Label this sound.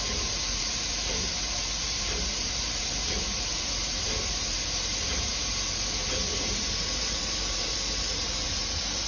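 coolant nozzle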